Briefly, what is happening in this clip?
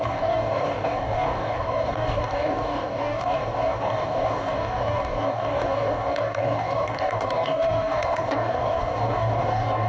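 Cyclocross bike ridden at race pace, heard from onboard: a continuous rattle and rumble of tyres and drivetrain over bumpy grass, with sharp knocks from bumps and chain slap a few times.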